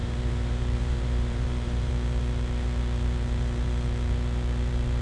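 Steady low electrical hum with an even hiss, the background noise of the recording setup, with no distinct events.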